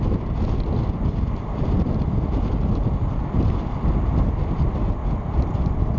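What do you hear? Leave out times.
Steady low rumble of wind buffeting a hood-mounted action camera's microphone on a moving car, mixed with the car's road noise.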